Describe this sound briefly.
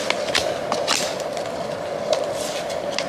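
Small side branches being cleared off a stick of wood, giving sharp cracks and snaps.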